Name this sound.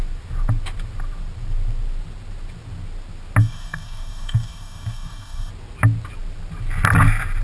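boat deck knocks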